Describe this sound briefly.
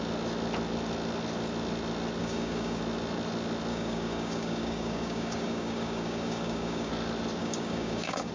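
A steady machine hum of several pitched tones runs throughout.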